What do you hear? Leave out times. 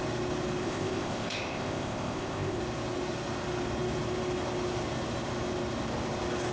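A steady mechanical hum with one held tone.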